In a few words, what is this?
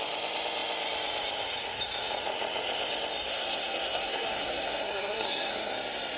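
RC construction machine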